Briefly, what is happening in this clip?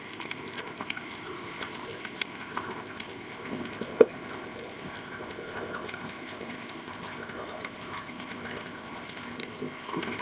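Underwater ambience heard through a camera's underwater housing: steady, muffled water noise with a low hum, scattered small clicks, and a couple of sharper knocks.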